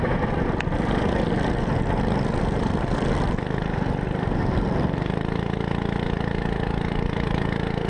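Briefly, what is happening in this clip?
Small engine of a motorized trike running under way, its revs rising and falling several times as the rider speeds up and slows down.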